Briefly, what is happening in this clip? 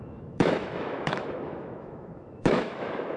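A 16-shot Blue Thriller multi-shot fireworks cake firing shot after shot.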